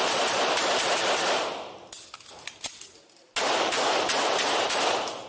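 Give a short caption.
Pistol fired in five quick strings of shots, each string made of several sharp cracks run together, with long reverberation off the walls of an indoor range.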